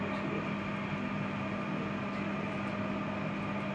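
Steady mechanical hum with a few faint high tones, like a room's ventilation or fan running, with a few faint light clicks.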